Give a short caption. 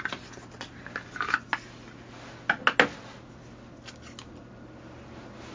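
Clear plastic packaging of inkjet ink cartridges being handled and pulled open: irregular crinkling and crackling with sharp clicks. It comes in bursts.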